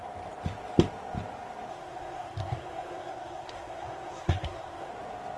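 Wire cutters snipping the excess ends off nylon cable ties: a sharp snip at the start and another about half a second in, with a few lighter clicks of handling against the metal mount. A faint steady hum runs underneath.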